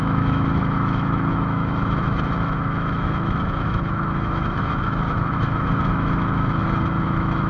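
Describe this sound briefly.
Cruiser motorcycle engine running steadily at road speed, heard from the rider's seat.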